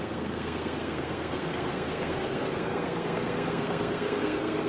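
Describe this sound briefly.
Tractor engine running steadily at low revs as the tractor moves slowly along.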